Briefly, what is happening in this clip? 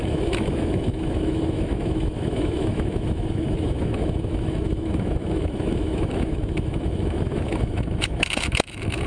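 Steady rumble and wind noise of a bicycle ride picked up on a bike-mounted or rider-worn camera.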